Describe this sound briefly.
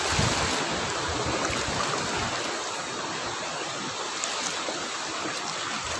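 Choppy sea washing against the rocks of a breakwater, a steady rushing noise.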